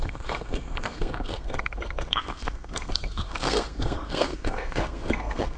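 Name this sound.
chewing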